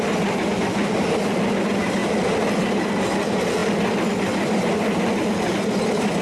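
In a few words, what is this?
train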